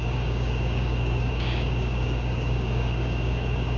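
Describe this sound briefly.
Steady background room noise: a constant low hum with a thin, unchanging high whine above it and an even hiss between.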